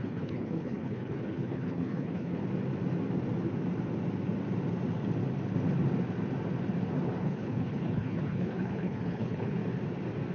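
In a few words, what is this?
car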